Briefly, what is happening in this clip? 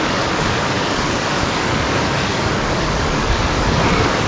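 Steady rush of waves and moving water at a river mouth.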